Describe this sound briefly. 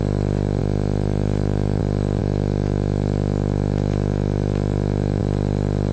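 Steady electrical buzz: a mains hum with a long ladder of overtones, unchanging in level, with a few faint clicks.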